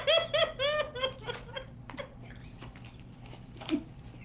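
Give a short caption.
People laughing with mouths full of bubble gum.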